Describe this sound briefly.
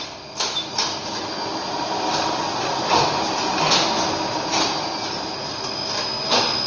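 Lift machine room of a 1971 Flohr Otis DC gearless lift with relay control: a steady hum of running machinery under clusters of sharp clacks from the controller's relays and contactors and the machine brake as the lift starts and stops.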